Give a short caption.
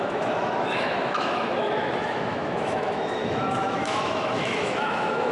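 Badminton rackets striking a shuttlecock during rallies.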